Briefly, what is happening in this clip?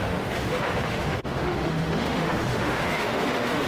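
Komatsu PC290LC excavator demolishing a wood-sided building: its bucket tearing into the walls, with timber and siding cracking and crashing down over the machine's diesel engine and the hiss of a dust-suppression water spray.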